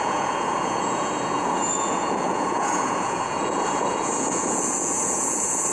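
Indian express passenger train running through a station: the steady noise of the coach and its wheels on the rails. A high-pitched hiss joins about two-thirds of the way in.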